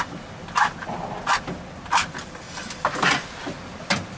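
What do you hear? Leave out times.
Matches being struck against the side of a matchbox.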